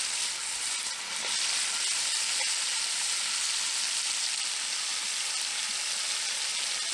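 Veal rump steaks searing in hot oil in a cast-iron Dutch oven, sizzling steadily.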